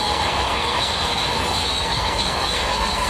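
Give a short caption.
Crawler bulldozer working, its steel tracks squealing and clanking steadily over the low rumble of the diesel engine.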